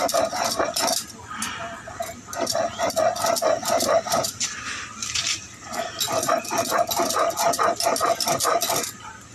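Stone roller being rubbed and rolled back and forth on a flat grinding stone (sil-batta), grinding tomato chutney in quick scraping strokes. A thin, steady whine at one pitch comes and goes among the strokes.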